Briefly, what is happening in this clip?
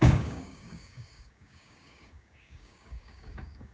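2004 BMW 330Ci E46's 3.0-litre M54 inline-six cold-starting.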